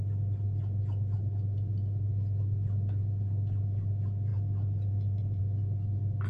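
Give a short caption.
Turkey or goose feathers on a wooden arrow crackling and scratching against the hot wire of an electric feather burner as they are burnt to shape: many small ticks.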